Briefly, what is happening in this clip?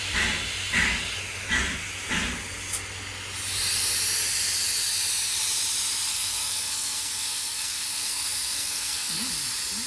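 Steam locomotive getting under way.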